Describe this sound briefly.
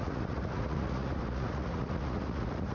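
Steady road noise of a car cruising on the freeway: an even rush of tyres and wind that holds the same level throughout.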